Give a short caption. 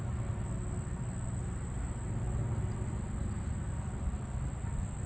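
Insects trilling steadily in one continuous high-pitched tone, over a low steady rumble.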